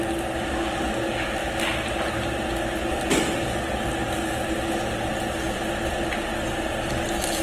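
Sausages sizzling as they fry in oil in a small frying pan, a steady hiss with a low hum under it. Chopsticks knock against the pan about three seconds in as the sausages are turned.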